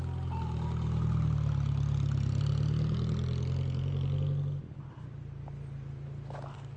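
Car engine running and pulling away, a low rumble that drops off suddenly about four and a half seconds in.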